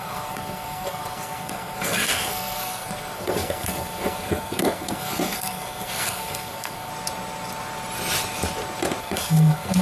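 Scattered small clicks, taps and light scrapes of a precision screwdriver working the two tiny screws that hold the metal plate over an iPhone 5S home button.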